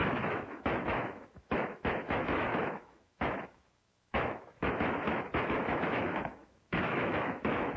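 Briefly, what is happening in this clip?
Gunfight.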